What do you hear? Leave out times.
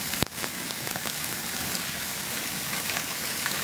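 New York strip steaks standing on their fat caps sizzle and spit over gas-grill flames that are flaring up through the grate.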